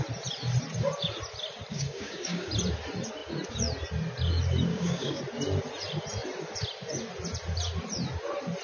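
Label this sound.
bird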